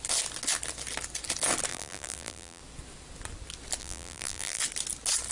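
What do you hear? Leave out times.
Foil baseball-card pack wrappers being torn open and crinkled by hand, in irregular bursts of crackling with short pauses between them.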